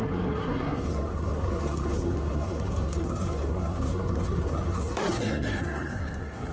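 Tank engine running with a low steady rumble, and one sharp blast about five seconds in: the tank's main gun firing.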